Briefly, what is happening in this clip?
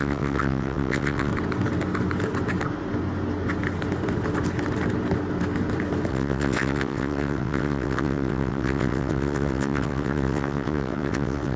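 Metal spoon stirring a shampoo and dish-soap slime mix in a clear plastic cup, making faint, irregular clicks and taps against the cup.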